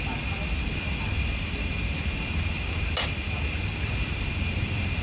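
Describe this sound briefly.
Crickets and other insects chirring steadily.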